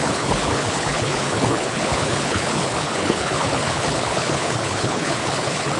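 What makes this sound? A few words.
stream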